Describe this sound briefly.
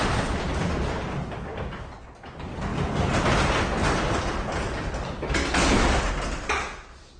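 Sectional garage door, released from its opener, being moved up and down by hand: panels and rollers rumble along the steel tracks in several long runs.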